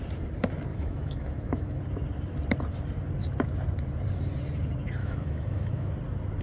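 Small sharp clicks and knocks of hands handling a wooden cradle, four of them about a second apart, over a steady low outdoor rumble.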